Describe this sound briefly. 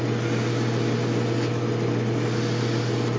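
Atlas 618 lathe running at a steady hum while an abrasive block is pressed by hand against the spinning ball-turned bolt-handle knob.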